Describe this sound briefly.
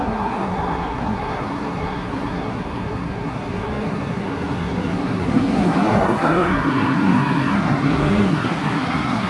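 A column of fire engines and ambulances driving past, engines running and tyres hissing on the road.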